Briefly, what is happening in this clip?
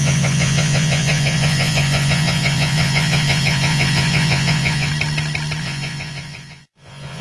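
1939 Lister D single-cylinder four-stroke stationary engine running at a steady speed with a fast, even beat, belt-driving a Lister Bros. blower, under a steady low hum.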